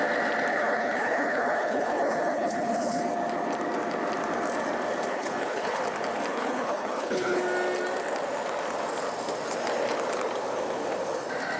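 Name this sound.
model train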